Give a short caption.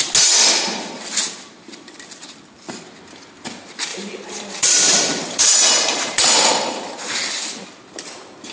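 Steel swords clashing against each other and against plate armour and helmets in full-contact sword fighting.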